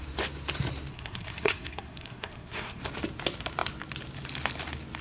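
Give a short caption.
Fluffy slime made of glue, shaving cream and borax being squeezed and stretched by hand, giving irregular faint sticky crackles and pops.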